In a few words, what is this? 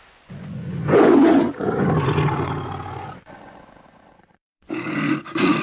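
animal roar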